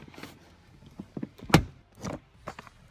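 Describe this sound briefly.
Scattered knocks and clicks of a car seat being pulled loose.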